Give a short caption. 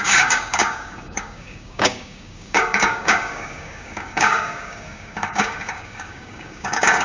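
Metal bicycle hub parts and small tools clicking and clinking as the hub is put back together, with several longer stretches of metallic rattling and scraping as the axle and parts are worked into the wheel's hub.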